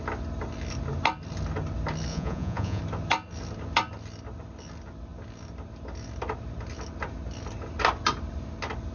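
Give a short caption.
Hand socket ratchet wrench clicking in irregular runs as a bolt is worked under a truck, with a few sharp metal clacks.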